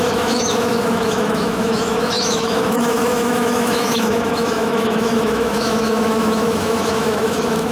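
Honey bees buzzing: a steady, even hum of wingbeats.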